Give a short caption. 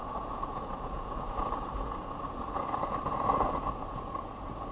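Skateboard wheels rolling over rough asphalt.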